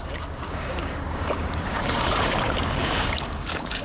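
River water running, with wind buffeting the microphone in a low rumble and a few faint ticks.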